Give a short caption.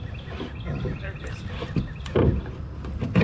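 A wooden slatted catfish trap being hauled up against the side of an aluminum johnboat.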